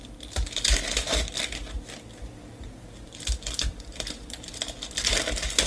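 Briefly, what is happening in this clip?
Foil trading-card packs being torn open and crinkled by hand.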